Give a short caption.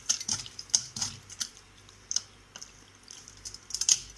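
A bare hand squishing and mixing raw fish roe in a little water in a stainless steel bowl.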